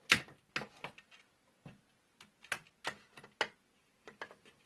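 A string of small sharp clicks and taps, irregular and about eight in five seconds, the loudest just after the start: screws being fitted by hand into the printer's metal frame.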